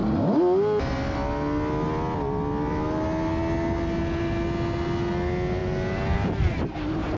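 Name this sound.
motorcycle engine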